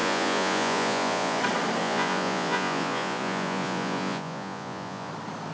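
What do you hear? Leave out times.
Outdoor street ambience.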